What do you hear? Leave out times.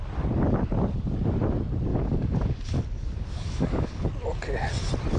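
Wind buffeting the microphone on a boat at sea, with a ragged, gusting low rumble of wind and water.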